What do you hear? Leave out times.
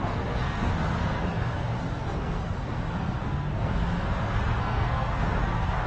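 Road traffic on a busy multi-lane street.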